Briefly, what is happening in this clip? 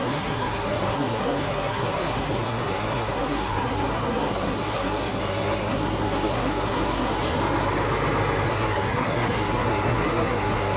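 Chevrolet medium-duty tow truck's engine idling steadily.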